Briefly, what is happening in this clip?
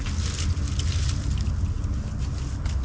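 Climbing rope and metal climbing hardware being handled: scattered small clicks and rustles at irregular moments over a steady low rumble.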